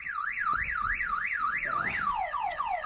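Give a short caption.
Car alarm going off.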